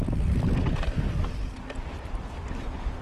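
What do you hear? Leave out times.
Mountain bike riding fast down a dirt forest trail, recorded close on the bike: wind rushing over the microphone and tyre rumble on the dirt, with frequent rattles and knocks from the bike over bumps.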